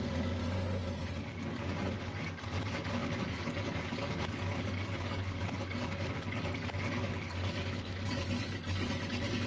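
V8 engine idling steadily, heard up close at its exhaust headers. The owners suspect a leaking head gasket or a warped cylinder head.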